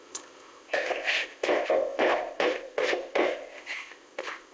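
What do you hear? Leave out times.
A metal spoon scraping batter out of a plastic mixing bowl.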